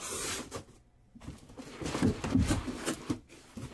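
A cardboard shipping case being opened and pulled off its contents: a brief scraping rustle of cardboard at the start, then a cluster of knocks and thumps of cardboard and boxes being handled around the middle, the loudest about two and a half seconds in.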